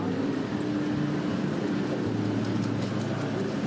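Street traffic noise with the steady hum of a running vehicle engine.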